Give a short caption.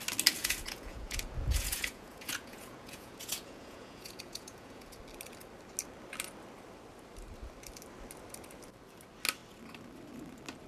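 3D-printed plastic parts clicking, knocking and scraping as they are handled and fitted together by hand.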